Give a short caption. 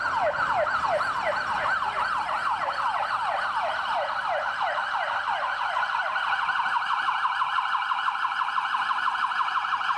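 Police siren yelping.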